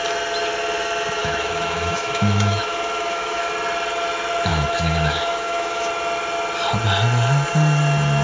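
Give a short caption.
Apple Lisa 2/10 running with a steady hum. Short, low tones sound at irregular intervals over it.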